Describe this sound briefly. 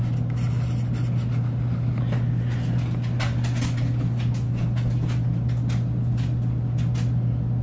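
Kitchen faucet running in a steady stream over hands being washed at a steel sink, over a constant low hum.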